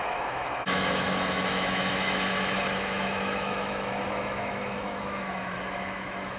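Running noise from a passing Tobu 100 series Spacia train cuts off abruptly about half a second in. It is replaced by a steady electric hum and whine over a hiss as a Tobu N100 series Spacia X electric train approaches, fading slightly.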